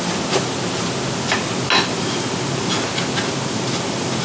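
A few light wooden clicks and taps as mitred picture-frame pieces are set down and pushed together on a wooden workbench, the sharpest about one and a half seconds in.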